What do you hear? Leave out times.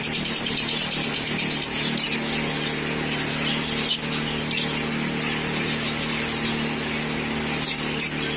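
Fischer's lovebirds calling.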